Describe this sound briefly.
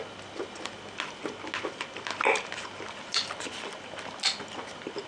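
Close-up chewing of a mouthful of teriyaki-sauced mushrooms: soft, wet mouth clicks and lip smacks at irregular intervals.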